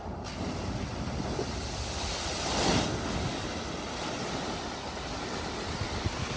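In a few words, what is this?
vehicle in water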